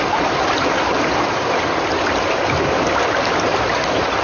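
River water running over shallows: a steady rush and trickle of flowing water.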